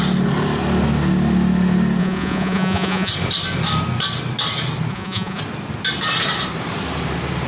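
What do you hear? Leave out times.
A metal spatula scrapes and clanks against a steel wok as fried rice is stir-fried, in a string of short knocks over a steady frying sizzle.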